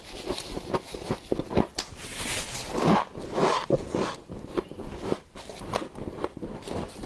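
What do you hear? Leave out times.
Close-up crunching as a block of packed freezer frost is bitten and chewed, a dense run of crisp crackles with louder crunches now and then.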